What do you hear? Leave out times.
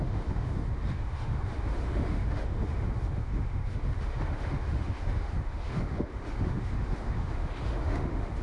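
Steady wind rumble on the microphone of a camera on a moving bicycle at about 19 km/h, over the rolling of a Cannondale Topstone gravel bike's tyres on a dirt forest trail, with scattered light ticks and rattles from the bike.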